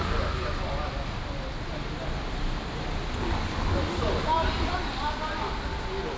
Xin 3rd Rd., Zhongzheng Dist., Keelung City - Old Quarter
Old Quarter, Breakfast shop, Rainy day, Traffic sound, Binaural recordings, Sony PCM D100+ Soundman OKM II